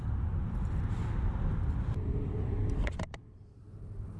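Wind buffeting the camera microphone, a loud rough low rumble. A couple of sharp clicks come about two and a half seconds in, and then it drops quieter for a moment before building again.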